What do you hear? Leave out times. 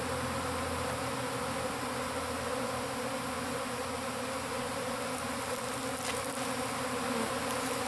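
A swarm of honeybees buzzing in a dense, steady hum as masses of bees fly around and cover the front of a wooden hive.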